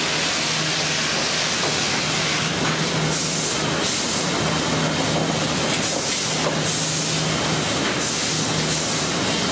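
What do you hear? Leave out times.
Chip-N-Saw sawmill machine running, a loud, steady mechanical din with a hiss.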